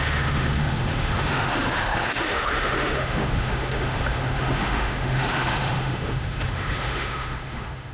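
Sea water washing in gentle swells that rise and ebb every couple of seconds, over a low steady hum, the whole fading out to silence near the end.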